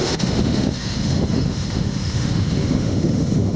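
Steady low rumble of a ride down a zipline: wind buffeting the microphone, mixed with the trolley running along the cable.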